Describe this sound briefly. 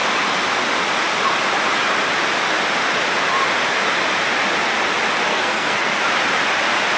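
Waterfall water rushing down rock cascades into a pool, a steady even rush with no distinct events.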